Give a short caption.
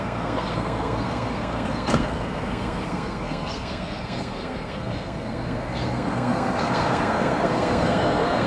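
Boeing 777-200ER jet airliner on approach, its engines heard as a steady, rushing rumble that swells again as it comes nearer.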